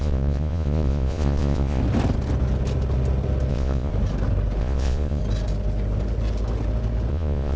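Car engine running steadily with road noise, heard from inside the moving vehicle's cabin, with scattered short knocks and rattles.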